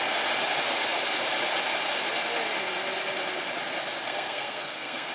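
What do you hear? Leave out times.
Motorized rail trolley running along steel rails, a dense rapid rattle that is loudest as it passes and fades as it moves away.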